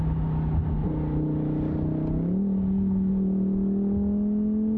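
Lamborghini Huracan EVO's 5.2-litre naturally aspirated V10 with a titanium Akrapovic exhaust, running loud and steady at low revs. About two and a half seconds in its note steps up and then climbs slowly as the car pulls harder.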